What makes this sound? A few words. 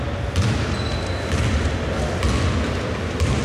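basketball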